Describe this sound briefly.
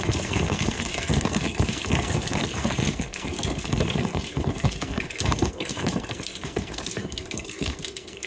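Water running and splashing down into a vessel.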